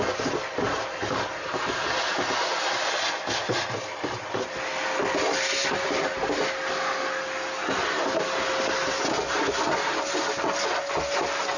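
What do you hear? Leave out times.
Vacuum cleaner running with a steady whine while its plastic nozzle is worked over the wooden ribs and back of an opened cello, sucking up dirt. Frequent small clicks and knocks come from the nozzle scraping and tapping the wood.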